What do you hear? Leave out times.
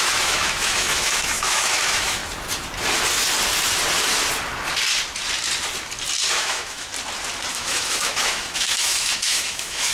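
Nylon fabric of an MSR Stormking tent being pulled and shaken out by hand, a loud crinkling rustle and swish that comes in repeated swells, with the clatter and clicks of tent poles being handled and fitted together.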